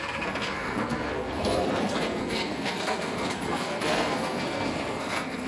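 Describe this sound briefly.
A brief TV-static glitch sound.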